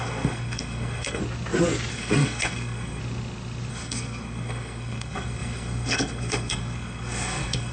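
Small metal clicks and taps of AR-15 hammer and trigger parts being handled and fitted into a lower receiver, a few at scattered moments with a cluster near the end, over a low steady hum.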